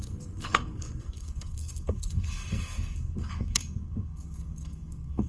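Scattered small clicks and rustles of gear being handled, with two short hissing rustles, over a low steady hum.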